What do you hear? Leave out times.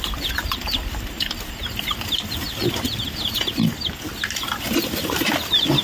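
Chickens clucking and chirping, with many quick little peeps throughout. A few sharp clicks stand out.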